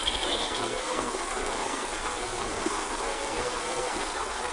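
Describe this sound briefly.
Water running and trickling steadily, like a small stream.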